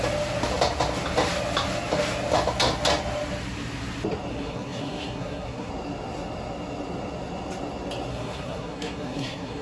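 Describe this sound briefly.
Gas wok burner running at high flame with a steady rush, while a metal ladle clinks and scrapes against the wok as meat is stir-fried.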